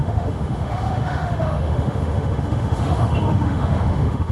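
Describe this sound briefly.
Motorcycle engine running steadily as the bike rides along, a low rumble with road and wind noise.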